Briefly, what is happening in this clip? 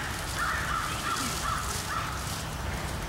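Crows cawing again and again in short runs of calls, over a steady low rumble.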